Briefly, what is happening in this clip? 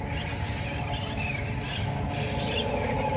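Feral parrots squawking in short, harsh calls scattered throughout.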